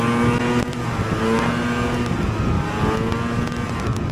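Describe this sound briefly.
Two-stroke snowmobile engine running along a trail, its pitch rising and falling repeatedly with the throttle.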